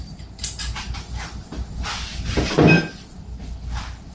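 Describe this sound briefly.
Metal parts and tools being handled: scattered light clicks and clinks.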